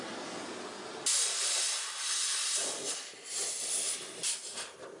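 Oxy-acetylene cutting torch hissing as it heats and then cuts rusted steel. About a second in the hiss grows louder and sharper, then it wavers and fades somewhat near the end.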